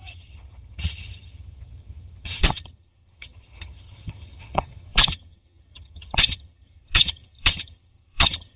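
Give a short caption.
Shotgun fired from inside a vehicle's cabin: a long string of about two dozen sharp shots at uneven spacing, some close together in quick runs. Between shots there is handling and shell-loading noise.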